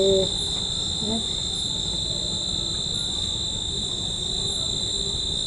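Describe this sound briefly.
Night insects trilling in one steady, unbroken high-pitched tone.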